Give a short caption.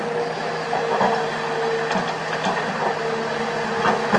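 Kobelco SK200 hydraulic excavator working: steady diesel engine hum under a steady whine, with scattered knocks and clatter from the bucket in rock and dirt.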